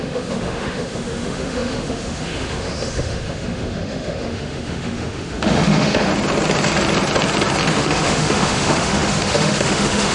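Grain bin unloading auger machinery running steadily; a little under six seconds in it abruptly becomes much louder, with a steady low hum.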